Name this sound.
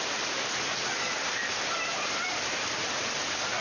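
rain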